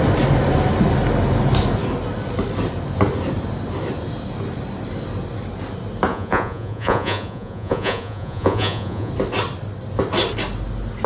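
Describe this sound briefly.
Knife cutting raw salmon on a plastic cutting board.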